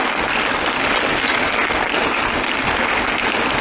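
Bicycle tyres rolling over a wet gravel track: a steady hiss scattered with many small clicks and crunches of grit.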